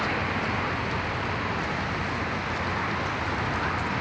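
Scania city bus's diesel engine idling steadily while the bus stands still, under a wash of street noise.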